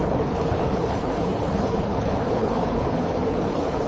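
MTR Tsuen Wan Line M-train pulling out of the platform: a steady rumble of wheels and traction motors heard through the platform screen doors.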